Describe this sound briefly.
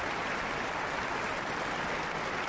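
Audience applauding, a steady unbroken wash of many hands clapping.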